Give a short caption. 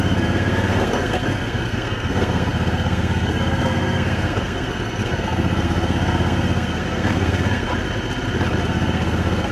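Honda Africa Twin's parallel-twin engine running under way on a dirt track, heard close up. The note holds fairly steady.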